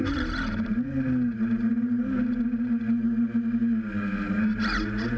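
DJI F550 hexacopter's six electric motors and propellers buzzing steadily, heard from on board; the pitch wavers up and down as the drone manoeuvres, dipping briefly a little over three and a half seconds in.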